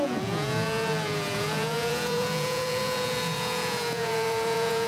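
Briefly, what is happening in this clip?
Motorcycle engine revved hard and held at high, steady revs.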